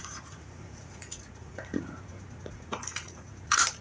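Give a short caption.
Scattered small clicks and crinkles of a LOL Surprise toy's plastic wrapping being picked at and opened by hand.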